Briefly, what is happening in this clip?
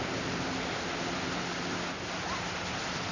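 Steady rushing of shallow surf and sea water, with water churned around wading horses' legs.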